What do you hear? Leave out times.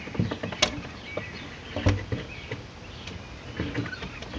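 Birds chirping faintly throughout.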